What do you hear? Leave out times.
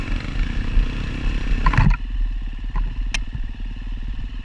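Onboard sound of a dirt bike's engine running on a rough trail, with the clatter of the bike over the ground.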